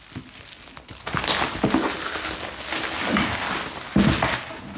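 Thin plastic shrink-wrap film crinkling and rustling as it is peeled off and crumpled from a laptop box, with a few sharper crackles and a louder bump about four seconds in.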